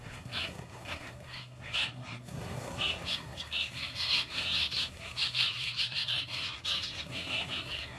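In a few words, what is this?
zebra finch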